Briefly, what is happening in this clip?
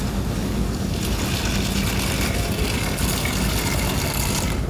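Wind buffeting the microphone outdoors: a steady, low rumbling noise.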